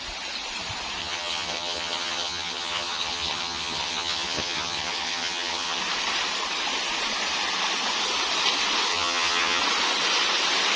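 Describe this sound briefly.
Water rushing over rocks in a shallow forest stream.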